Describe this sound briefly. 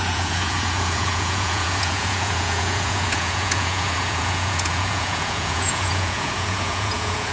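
Komatsu D31P bulldozer's diesel engine running steadily under work.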